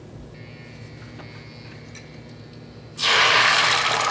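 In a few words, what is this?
frying eggs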